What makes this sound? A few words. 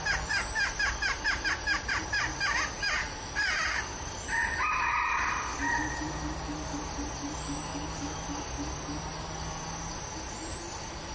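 junglefowl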